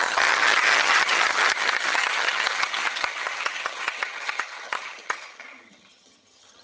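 Audience applauding, starting just after the speaker's closing words and dying away about five and a half seconds in.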